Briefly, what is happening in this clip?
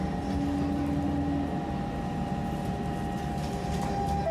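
Siemens C651 train car standing with its doors shut, a steady low hum of its on-board equipment.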